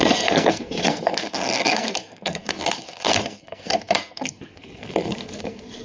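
Small metal scissors snipping wire twist ties, with the clear plastic packaging tray crinkling and clicking as it is handled. There is a dense run of rustling and sharp clicks for about the first two and a half seconds, then scattered single clicks.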